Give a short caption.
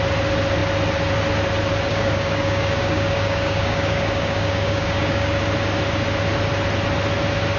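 Washing machine spinning: a steady motor whine that creeps slowly up in pitch over a constant rushing noise and low hum.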